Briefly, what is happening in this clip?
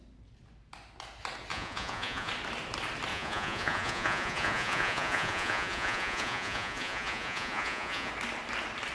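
Audience applauding.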